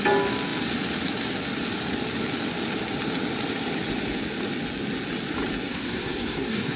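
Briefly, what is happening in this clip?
Rice frying and sizzling in a cast iron skillet, a steady hiss, with a few short scrapes of a metal spatula against the pan as it is stirred.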